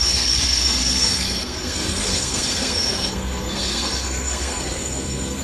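Deutsche Reichsbahn passenger coaches rolling past behind a class 132 diesel locomotive: a steady rumble of wheels on rail with a thin, high-pitched wheel squeal over it.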